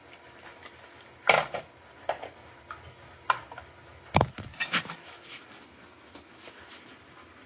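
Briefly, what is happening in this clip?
A cluster of sharp clinks and knocks from small metal parts and tools being handled on a wooden workbench.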